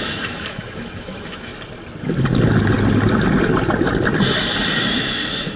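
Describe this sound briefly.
Scuba regulator breathing underwater: a short hiss on each inhale.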